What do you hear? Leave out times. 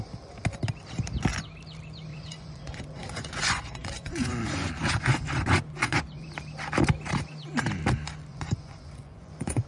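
Flat steel pry bar scraping and clicking against asphalt shingles as the tabs are worked loose and lifted, in many irregular scrapes and knocks. A steady low hum runs underneath.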